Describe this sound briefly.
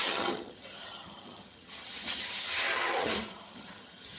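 A latex party balloon being blown up by mouth.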